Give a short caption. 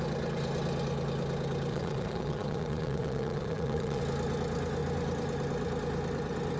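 Engine of a tracked armoured personnel carrier idling steadily.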